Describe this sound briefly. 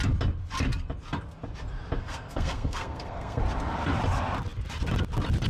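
Metal exhaust mid pipe being wrestled loose from under a car: irregular clunks and knocks as it is pulled and twisted.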